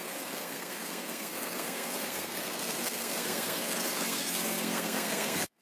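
Heavy rain falling on a road: a steady, even hiss that grows slightly louder, then cuts off abruptly near the end and comes back faintly.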